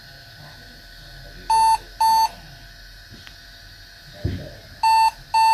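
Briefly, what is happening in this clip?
Compaq Contura 410C laptop's built-in speaker giving two pairs of short, high, steady beeps.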